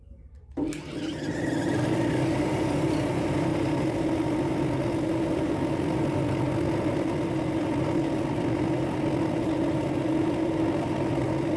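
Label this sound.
drill press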